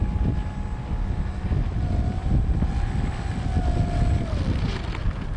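Heavy wind buffeting the microphone, over the thin whine of an RC model warplane's electric motor and two-blade propeller as it taxis. The whine holds steady, wavers a little lower, then falls away about four and a half seconds in as the throttle comes back.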